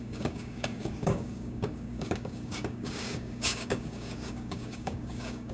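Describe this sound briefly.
Wooden spoon beating and stirring thick genfo dough made of besso and bula in a nonstick saucepan.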